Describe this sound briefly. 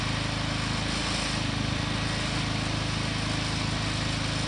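Engine of a trailer-mounted Pump Puller hose-reel rig running steadily.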